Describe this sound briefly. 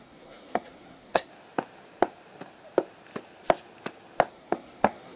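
Blood dripping steadily from a freshly killed rooster, hung head-down in a kill cone, into a plastic bucket.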